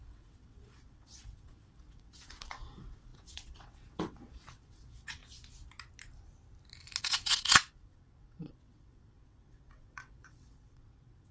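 Plastic toy food pieces and their clear plastic bag being handled: light clicks and crinkling rustles in scattered bursts, with a louder crackling burst about seven seconds in.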